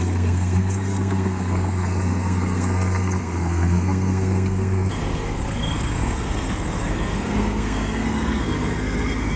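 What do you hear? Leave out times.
Loaded Mitsubishi Fuso Canter dump truck's diesel engine running with a steady low hum.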